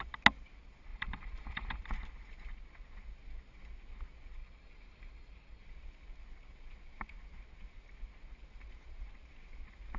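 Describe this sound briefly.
Mountain bike ride noise picked up by a camera on the bike: a steady low rumble of wind and trail vibration.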